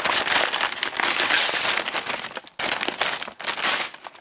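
Plastic masking sheeting and masking paper being peeled and crumpled off a car body by hand: loud crinkling and crackling, with a short break about two and a half seconds in, dying away near the end.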